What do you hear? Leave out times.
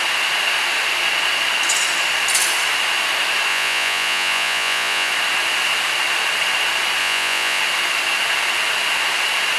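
Butt fusion welding machine running steadily during the cooling stage.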